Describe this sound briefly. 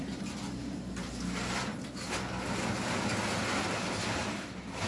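Excavator diesel engine running steadily under hydraulic load while its shear attachment crunches, grinds and scrapes through scrap steel in several drawn-out spells.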